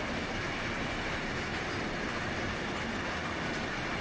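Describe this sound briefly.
Container freight train's wagons rolling past: a steady, continuous noise of wheels on rail with faint clicks mixed in.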